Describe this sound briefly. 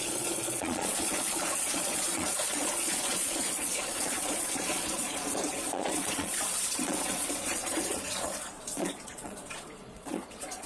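Tap water running into a steel pot of cut raw banana pieces in a sink while a hand swishes and rubs the pieces, with a few knocks against the pot.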